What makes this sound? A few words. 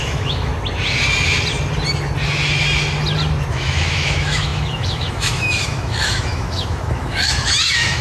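crow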